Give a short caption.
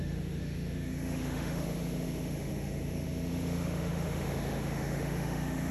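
DR Field & Brush Mower's engine running steadily.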